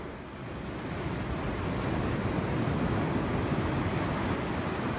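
Steady rushing of ocean surf, an even hiss with no distinct breaks.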